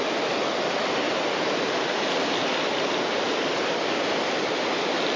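Steady rush of heavy river current pouring through a whitewater riffle, the flow raised by water released from an upstream dam.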